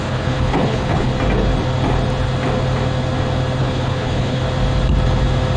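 Steady background hum with a faint constant tone, broken by a few faint ticks and one sharp click about four and a half seconds in.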